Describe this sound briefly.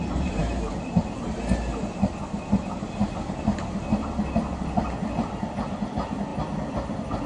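Electric passenger train running along the line: a steady rumble of wheels on rails with irregular clicks over the rail joints.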